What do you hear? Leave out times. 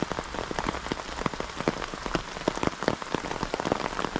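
Steady rain, with a dense patter of drops striking a nearby surface.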